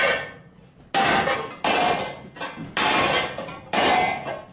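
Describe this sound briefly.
Sheet steel for a helmet skull being hammered over a steel stake.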